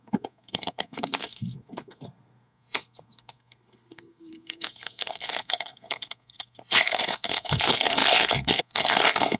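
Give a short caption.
Foil trading-card pack wrappers (2019 Panini Certified football) being torn open and crinkled by hand, in three spells of ripping and rustling with pauses between.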